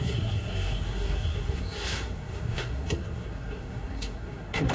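Hands brushing over suiting cloth on a cutting table with a soft rustle, over a steady low hum. Near the end a wooden tailor's square knocks sharply against the table a few times as it is picked up.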